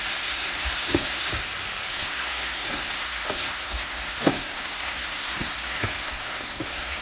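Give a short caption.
Diced onion, tomato and bell peppers frying in butter in a frying pan: a steady high sizzle that eases slightly over time. A wooden spoon stirring against the pan adds scattered clicks and knocks.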